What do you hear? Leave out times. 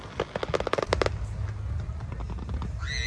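Fireworks display.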